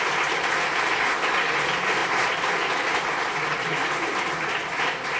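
An audience applauding at the end of a talk, a steady patter of many hands clapping.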